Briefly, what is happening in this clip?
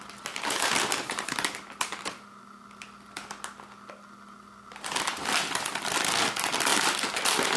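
Plastic potato chip bag with a foil lining crinkling in the hands in irregular bursts as it is picked up, turned over and handled.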